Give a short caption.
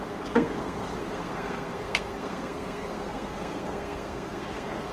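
A razor blade scraping latex paint off aquarium glass, faint and rough.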